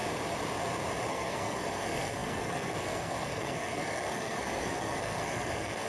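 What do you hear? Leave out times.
Electric locomotive hauling a passenger train out of a station.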